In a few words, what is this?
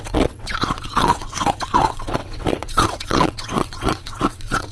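ice chewing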